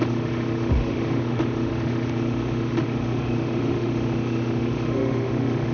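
Electric facial cleansing brush humming steadily as it is worked over a lathered face, with a faint tick about every second and a half.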